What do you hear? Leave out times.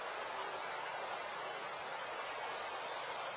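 A steady, high-pitched chorus of crickets that goes on without a break.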